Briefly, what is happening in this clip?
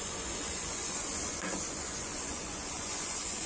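Steady background hiss.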